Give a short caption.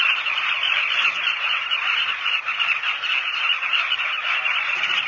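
A breeding colony of southern carmine bee-eaters calling all at once: a steady, dense chorus of many short, croaking calls overlapping without a break.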